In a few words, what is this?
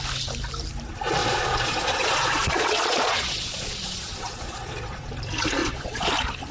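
waves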